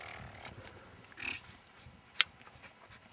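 English setter panting and snuffling, with one sharp click about two seconds in.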